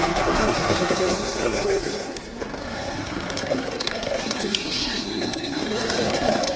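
Whine of 1/10-scale RC Defender 90 crawlers' electric motors and geartrains as they crawl over loose dirt, the pitch shifting with the throttle. About two seconds in, the whine drops briefly and comes back higher, and scattered sharp ticks follow.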